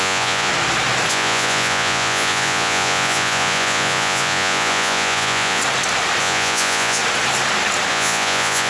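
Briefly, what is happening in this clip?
Steady hiss with a faint low hum, with a few faint ticks and crinkles of white paper being folded and creased by hand.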